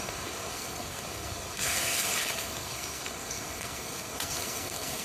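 Dry corn plants rustling about one and a half seconds in, then sharp snaps, three in the second half, as corn ears are broken off the stalks by hand.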